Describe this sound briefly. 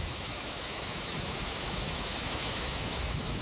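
Wind buffeting the microphone in flight.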